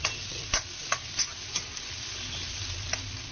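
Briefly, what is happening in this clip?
Chopped onion, tomato and green chili frying in oil in a metal kadai with a steady sizzle, while a steel spoon scrapes and clicks against the pan as it stirs.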